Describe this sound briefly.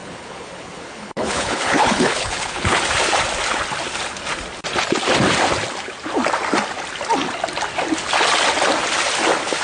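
Shallow stream water splashing hard and irregularly as hands thrash in it to grab fish, over the running stream.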